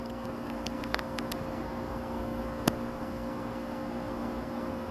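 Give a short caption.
Steady buzzing hum of a honey bee swarm clustered on a tree branch.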